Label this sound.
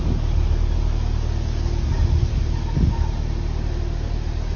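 train carriages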